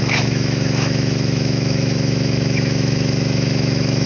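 Small petrol engine of a water pump running steadily at one even pitch, driving the garden sprinklers.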